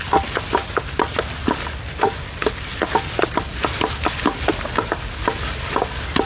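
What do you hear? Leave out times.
Wooden pestles pounding in mortars.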